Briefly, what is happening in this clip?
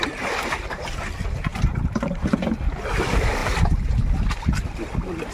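Wind buffeting the microphone and sea water washing and splashing around a small fishing boat, swelling in gusts a few times, with scattered knocks.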